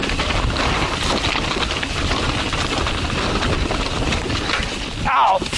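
Full-suspension mountain bike (a Yeti SB140) rattling and clattering as it rides fast over loose, chunky rock, a dense run of small knocks from tyres, chain and suspension, with wind rushing on the microphone. A short 'whoa' near the end.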